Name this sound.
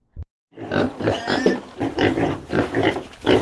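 wild boar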